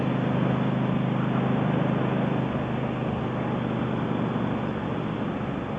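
Motorcycle engine running at a steady cruise, with rushing wind noise over it.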